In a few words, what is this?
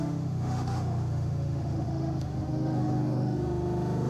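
motorcycle engine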